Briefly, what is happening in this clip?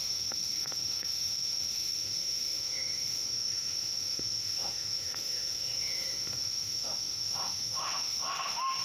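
Chachalacas (guacharacas) calling in loud bursts of rapid, repeated notes.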